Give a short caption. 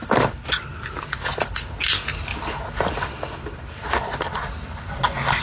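Small cardboard charger box and its contents handled by hand while being opened.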